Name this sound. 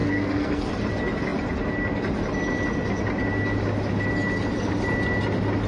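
vehicle engine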